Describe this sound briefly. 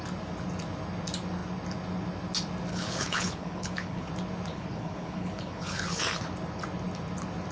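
Biting into and chewing slices of yellow watermelon, with about eight short, louder bites at irregular moments. A steady low hum runs underneath.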